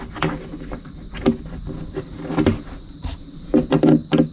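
Irregular sharp clicks and knocks of metal bed-frame hardware being done up by hand, a bolt and its fitting tapping against the base panel, with a quick cluster of knocks near the end.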